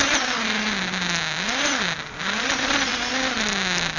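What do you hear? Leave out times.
Small two-stroke petrol engine of a 1:5 scale RC race car, heard on board, revving up and down again and again as the car accelerates and lifts off through the corners.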